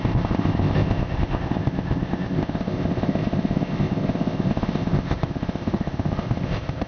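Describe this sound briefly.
Junak M10 motorcycle's single-cylinder four-stroke engine running steadily under way.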